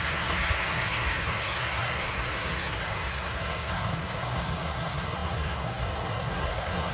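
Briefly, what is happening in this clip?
Airbus A320 twin jet engines running at low taxi power.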